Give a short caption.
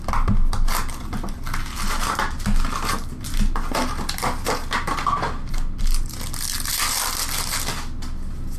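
Upper Deck SP Authentic hockey card pack wrappers being torn open and crinkled by hand, with short clicks and rustles as the cards are handled.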